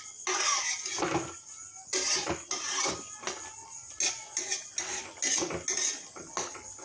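Metal spatula scraping and clanking against a metal wok as pigeon pieces are stirred, in irregular strokes over a steady sizzle of the meat frying in oil.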